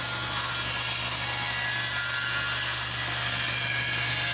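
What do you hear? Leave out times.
A few handling knocks.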